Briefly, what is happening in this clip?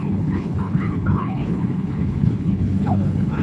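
Steady low drone of an engine running.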